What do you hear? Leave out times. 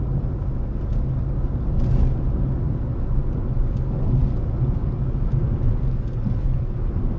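A moving car's steady low rumble of engine and road noise, with a few faint ticks.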